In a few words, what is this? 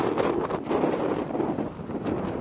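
wind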